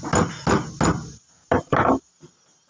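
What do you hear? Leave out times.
An angle grinder armature, with its bearing plate on, is knocked against a tool handle. There are scattered light knocks and clatter first.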